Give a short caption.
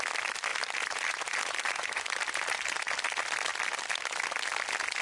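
Audience applauding.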